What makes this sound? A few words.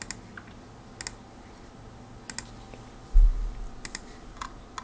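clicks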